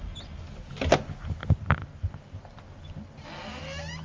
Door Hum and Whine
A door opens with a low hum, then closes with an additional accompanying whine.